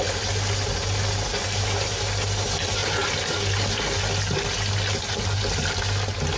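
Thick curry gravy sizzling and bubbling in a pan as a wooden spoon stirs it, with small scrapes and taps of the spoon against the pan, over a steady low hum.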